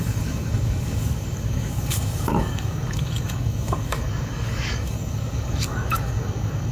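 Paper and card being handled and pressed onto a tabletop: faint scattered rustles and light taps, with one sharp knock about two seconds in, the loudest sound.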